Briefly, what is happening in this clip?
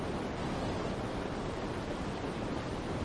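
Muddy floodwater crashing and rushing as a steady wash of noise.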